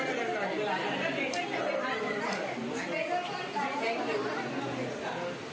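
Several people talking over one another in a room, a steady run of overlapping chatter.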